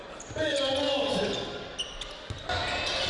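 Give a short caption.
Live game sound in a gymnasium: a basketball bouncing on the hardwood court amid voices from players and spectators, carrying through the large hall.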